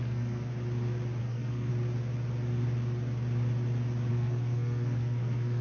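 A steady low machine hum with an even hiss over it, unchanging throughout.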